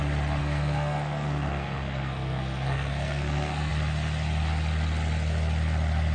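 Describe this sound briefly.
Cessna 182T's six-cylinder piston engine and propeller running steadily at low power.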